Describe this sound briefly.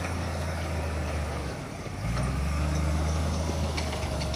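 Heavy diesel engine of earthmoving machinery working under load, its low drone stepping up and down in pitch several times.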